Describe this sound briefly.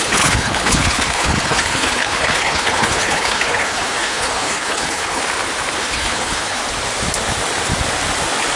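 Mountain bike riding over rough dirt and stony singletrack: steady wind rush on the camera microphone with tyres crackling over gravel and the bike rattling.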